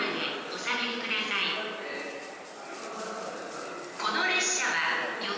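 Platform public-address announcement in Japanese: a spoken voice over the station speakers, with a quieter pause in the middle.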